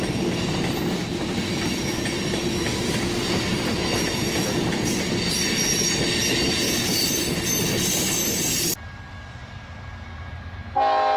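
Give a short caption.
Freight train of covered hopper cars rolling past close by: a steady rumble and clatter of steel wheels on rail, with a thin high wheel squeal in the later part.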